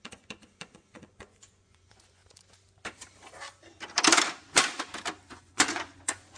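Small clicks as a screwdriver turns a screw into a copier's document feeder frame, then a few sharp, louder plastic clacks about four to six seconds in as the feeder cover is handled by hand.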